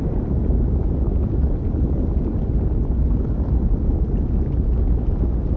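Lava-planet volcanic ambience: a steady, deep rumble that holds at an even level, with no separate events.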